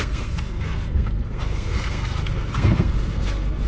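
Plastic takeout bag rustling and crinkling as it is handled, most of it in the first second or so, over the steady low rumble of an idling car.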